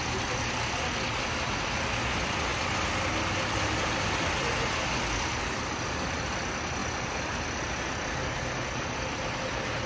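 Lorry engines running, a steady low sound with an even hiss over it and no sharp changes.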